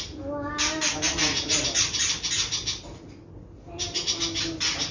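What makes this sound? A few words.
shrike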